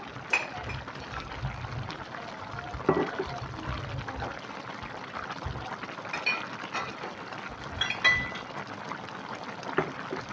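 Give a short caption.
Cassava-leaf and chicken soup boiling in an aluminium wok: a steady bubbling.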